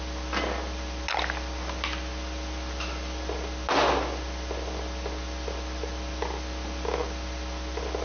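A framed panel being handled on a workbench: two sharp knocks about two and a half seconds apart, the second louder with a brief ring, amid faint clattering.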